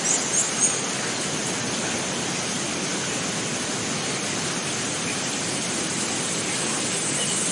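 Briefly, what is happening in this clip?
Rushing stream water, a steady even hiss.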